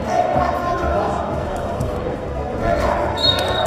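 Wrestling shoes squeaking and feet knocking on the mat as two wrestlers grip-fight and shoot for a takedown, with a short high squeak near the end. Voices shout from around the mat.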